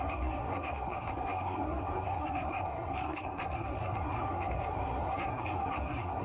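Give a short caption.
Quad bike (ATV) engine running steadily at a cruising pace while riding along a dirt track, with a steady low rumble underneath.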